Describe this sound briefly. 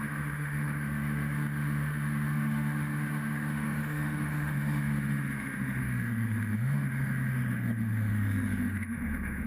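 Austin Seven monopost racing car's four-cylinder engine running hard, heard from a camera mounted on the car.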